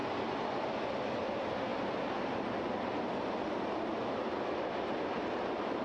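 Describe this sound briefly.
RS-25 liquid-hydrogen rocket engine firing on a test stand.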